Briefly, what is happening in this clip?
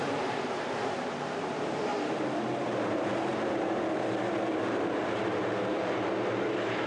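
A pack of IMCA Sport Modified dirt-track race cars, V8 engines, racing around the oval. Several engines overlap in one loud, continuous drone that shifts in pitch as the cars pass.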